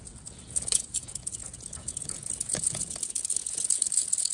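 Gloved hand working soil in a planter: irregular scratchy rustles, crackles and small knocks.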